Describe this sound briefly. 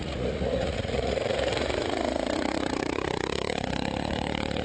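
BMW F 800 GS parallel-twin engine running under load off-road, revs dipping and rising with the throttle, over a steady low rumble and clatter from the rough track.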